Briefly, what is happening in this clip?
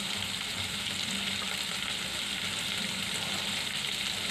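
Chicken liver pieces sizzling steadily in a little oil in a nonstick kadai over low heat, with a few scattered pops.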